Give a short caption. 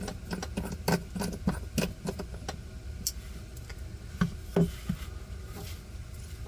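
Small metal clicks and taps of a bit driver and tiny screws being fitted into a Hogue Deka folding knife's handle scales. A few sharper clacks stand out.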